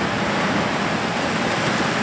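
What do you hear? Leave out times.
Fendt Ideal 9T combine harvesting corn at full work: engine, threshing drum and Capello chopping corn head running together as a loud, steady, even noise that holds without a break.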